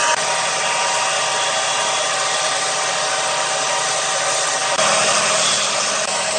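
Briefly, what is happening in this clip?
Bandsaw running and cutting small pieces of light-coloured wood, a steady motor and blade noise. The sound changes abruptly several times as the cutting goes on.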